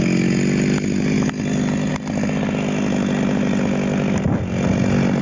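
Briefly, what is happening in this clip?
Stihl two-stroke chainsaw cutting into the base of a standing dead pine. The engine note keeps dropping as the chain bogs into the wood and picking up again as the load eases.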